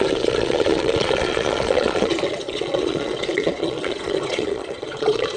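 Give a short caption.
Coconut water pouring steadily into a large plastic fermenter bottle.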